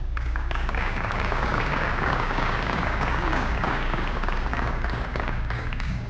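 Audience applauding, many hands clapping together; it swells about half a second in and dies away near the end.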